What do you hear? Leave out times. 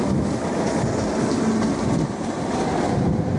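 Great Northern Class 313 electric multiple unit moving off along the platform, its traction motors giving a steady whine over the rumble of the cars, with wheels clicking over rail joints. The sound eases as the last car clears.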